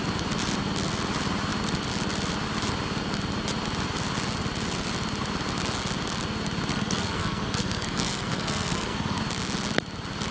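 Light aircraft's piston engine and propeller droning steadily, heard from inside the cabin, with many faint clicks over it. About nine and a half seconds in there is a sharp click and the sound drops in level.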